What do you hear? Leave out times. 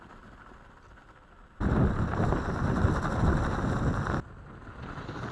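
Homemade electric snowmobile with a rubber track running over snow: a rough rumble from the track, with a steady high whine from the electric drive.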